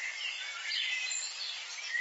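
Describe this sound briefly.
Many small birds chirping and twittering, their short calls overlapping without a break, over a faint steady high hiss.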